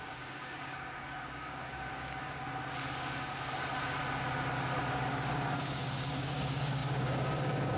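Metra F40PH diesel locomotive approaching with a passenger train, its engine drone growing steadily louder as it nears.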